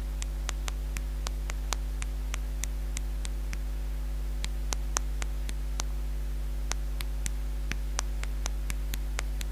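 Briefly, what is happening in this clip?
Fingernails tapping on the touch screen of an LG phone while texting.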